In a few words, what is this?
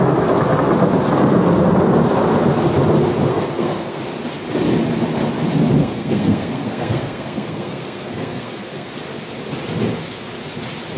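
thunderstorm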